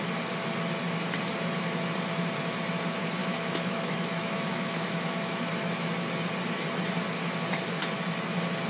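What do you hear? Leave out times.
Steady whir and hum of a Ninja Foodi XL countertop grill's fan running while it air-fries, with a constant low hum and a faint steady tone over it.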